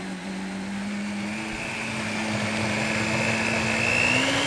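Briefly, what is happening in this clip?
Countertop blender motor running loud, puréeing red cabbage with water.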